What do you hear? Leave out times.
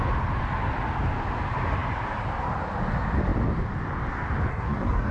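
Steady wind rumbling on the microphone, mixed with road noise from traffic crossing the nearby highway bridge.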